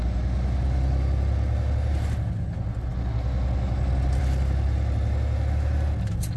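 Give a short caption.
Volvo VNL780 semi truck's diesel engine running at road speed: a steady low drone with road noise, easing off briefly a few times, and a few light rattles.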